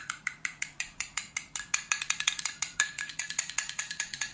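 A metal spoon whisking tomato and pepper paste into water in a small glass tumbler, clinking rapidly against the glass at about seven strokes a second.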